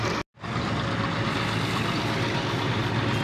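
Steady low mechanical drone with an even rush of noise, like an engine running, broken by a brief complete dropout about half a second in.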